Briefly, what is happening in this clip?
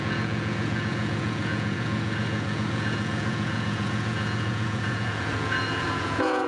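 Norfolk Southern GE ES44DC diesel locomotives passing close by, engines running with a deep steady drone.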